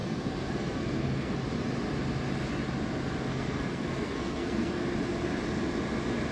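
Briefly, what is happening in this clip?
The four jet engines of a taxiing Boeing 747 freighter make a steady rumbling jet noise with a low hum.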